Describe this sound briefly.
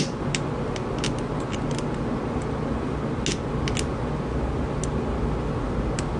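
Lock pick ticking and scraping against the pin stacks inside an Assa Abloy Maximum Plus cylinder as it is single-pin picked under tension.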